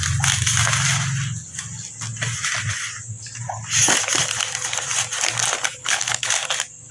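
Water-filled plastic fish bags crinkling as they are handled and packed into a cardboard box, in two spells of rustling with a pause between them, and a quieter moment near the end.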